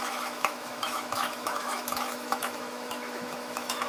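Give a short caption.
Sliced onions frying in oil in a metal pressure cooker, stirred with a metal spoon that scrapes and clicks against the pot over a soft sizzle.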